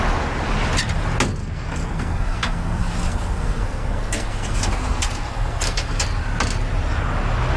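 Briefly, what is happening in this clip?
Heavy tow truck's diesel engine idling steadily.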